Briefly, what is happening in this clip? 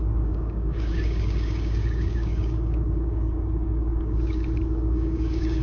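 Steady low rumble of wind buffeting the microphone in the open.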